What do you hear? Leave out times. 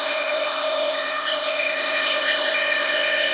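Electric router motor whining at a steady high pitch as it cuts a relief carving into a wooden panel.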